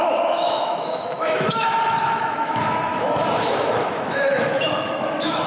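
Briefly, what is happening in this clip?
Basketball being dribbled on a hardwood gym floor during live play, with sharp bounces, running footsteps and short high sneaker squeaks, and players calling out. The sound echoes around a large gym hall.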